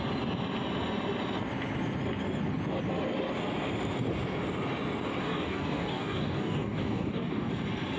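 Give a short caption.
Handheld gas-cartridge blowtorch flame giving a steady, unbroken rushing hiss as it heats torch-on bitumen waterproofing membrane to seal it to the roof.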